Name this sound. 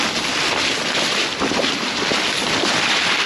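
rustling leaves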